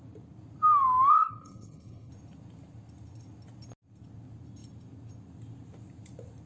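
A person whistles once, a short loud whistle about half a second in that dips in pitch and rises again, over a steady low hum.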